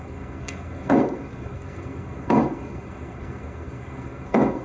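A mallet striking a wooden concrete mold three times, each a single sharp knock, a second or two apart: knocking the form boards loose from the cast concrete.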